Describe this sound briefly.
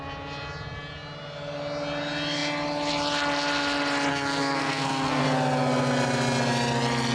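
The twin Zenoah ZG 45 two-stroke petrol engines of a giant-scale RC Dornier Do 335 model, with one propeller in the nose and one in the tail, drone steadily in flight.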